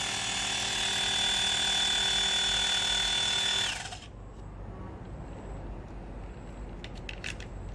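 Xiaomi handheld electric air pump's piston compressor running steadily with a high whine, working without its E8 sensor error after a replacement pressure sensor was fitted. The motor stops about three and a half seconds in, winding down briefly, and a few light clicks of handling follow.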